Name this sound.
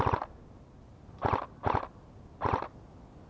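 airsoft gun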